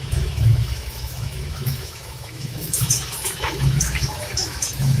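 Sesame-and-puffed-rice naru balls deep-frying in hot oil in an aluminium kadai: a light sizzle with scattered crackles, over a low rumble.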